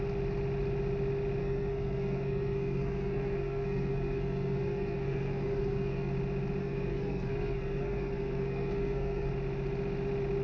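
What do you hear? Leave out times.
New Holland tractor's diesel engine running steadily during tillage work, heard from the driver's seat: an even, unchanging drone with a strong steady tone.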